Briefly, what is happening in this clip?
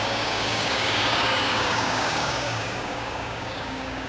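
Truck-mounted mobile crane's diesel engine running under load as it lifts a telecom mast.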